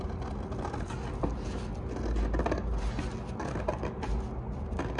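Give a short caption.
Hand scissors snipping through a large white template sheet in a string of short cuts, with the sheet rustling as it is handled.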